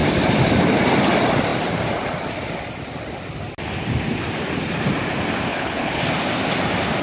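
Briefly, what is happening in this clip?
Sea surf breaking and washing up a sandy beach, with wind on the microphone.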